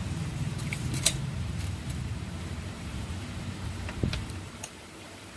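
A low rumble that dies away about four and a half seconds in, with a few light metallic clicks and one louder clack with a low thump about four seconds in, as a pair of steel tweezers is set down on the workbench.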